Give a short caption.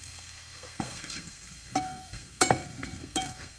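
Onions, green chillies and curry leaves sizzling in hot oil in a ceramic pot, a wooden spoon stirring and knocking against the pot; later cubed bottle gourd is stirred in with the spoon.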